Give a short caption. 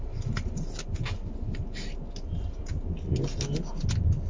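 A new smartphone's plastic film and cardboard box being handled: an irregular run of small crinkling clicks and rustles over a low steady rumble.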